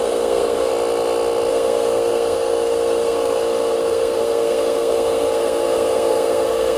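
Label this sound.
air compressor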